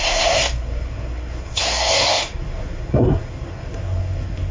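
Cordless impact driver spinning in two short runs, each ending in a falling whine, as it backs out screws from a power drill's rear cap. A brief spoken syllable comes about three seconds in.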